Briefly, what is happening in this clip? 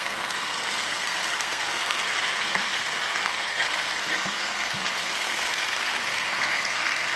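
Hash of spinach, potatoes and sausage sizzling steadily in a skillet as the greens cook down.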